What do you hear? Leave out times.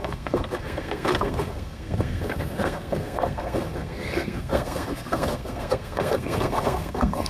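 Hands working electrical wires into a small wire connector against a truck's headliner: light rubbing and rustling with a few short clicks.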